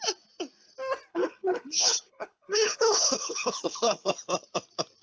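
A man laughing hard, in rapid, breathy bursts: two long bouts with a short pause about two seconds in.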